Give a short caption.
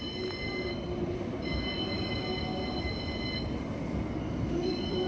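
West Midlands Metro CAF Urbos tram running past close by on street track, over a steady rumble.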